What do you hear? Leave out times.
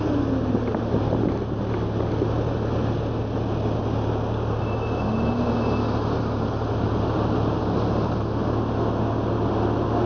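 Motorcycle engine idling steadily while stopped, with the engines of cars crossing the intersection rising and falling in pitch as they pass.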